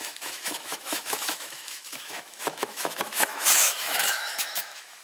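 Cardboard box being handled and opened: cardboard scraping and rubbing, with scattered taps and rustles, loudest about three and a half seconds in.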